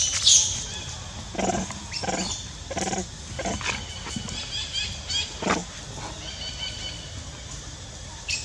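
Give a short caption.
Short, high-pitched animal squeaks.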